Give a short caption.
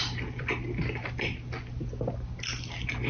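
Close-up biting and chewing of a crunchy hard-shell taco.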